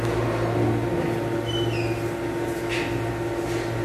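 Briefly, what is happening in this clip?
A steady low machine hum, like a motor or an appliance running.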